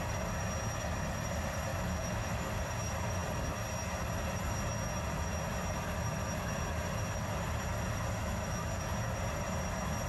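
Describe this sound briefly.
Gas turbines of a Boeing 929 Jetfoil running steadily at the quay: a constant high whine over a low rumble.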